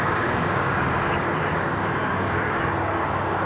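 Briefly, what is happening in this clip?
Durafly T-28 V2 electric RC model plane flying, its brushless motor and propeller making a steady whine with high tones that slowly rise and fall as it passes.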